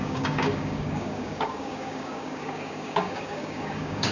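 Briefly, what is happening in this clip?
JCB 3DX backhoe loader's diesel engine running steadily under hydraulic load while the backhoe digs soil, with several sharp clunks from the bucket and arm.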